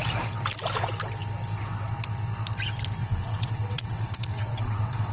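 A hooked fish splashing and thrashing at the water's surface beside the boat, making sharp splashes at irregular intervals, over a steady low hum from a small motor on the boat.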